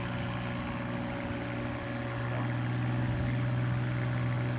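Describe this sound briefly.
Massey-Harris 101 Super tractor's six-cylinder engine running under load at a steady pitch while it drags a weight-transfer pulling sled. It grows gradually louder as the tractor comes closer.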